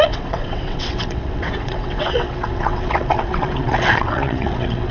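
Dogs lapping water from a stainless steel bowl: a run of quick wet laps and clicks, with one loud short knock right at the start.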